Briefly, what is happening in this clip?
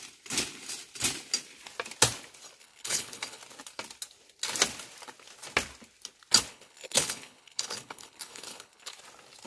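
Irregular crinkling and rustling with many sharp clicks, as of something being handled by hand, broken by two short pauses.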